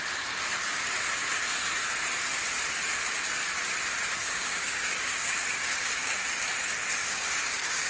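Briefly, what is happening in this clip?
A steady, even hiss that runs unchanged, with no distinct knocks or other separate events.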